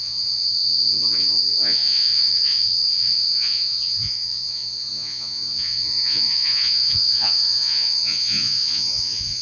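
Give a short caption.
Night chorus of crickets trilling steadily in one high, even tone, with a few faint clicks.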